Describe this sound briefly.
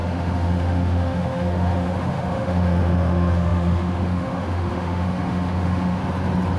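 Kubota DC-105X rice combine harvester's engine running steadily as the machine works through the crop. It is a deep, even drone that does not rise or fall.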